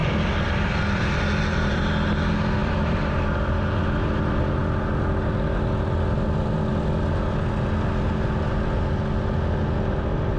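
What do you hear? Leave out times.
Motorcycle engine running under way, its pitch shifting as the speed changes, over a low wind and road rumble.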